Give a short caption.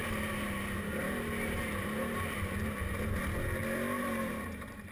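Can-Am Renegade 800 ATV's V-twin engine running under throttle while riding over rough dirt, its revs rising and falling.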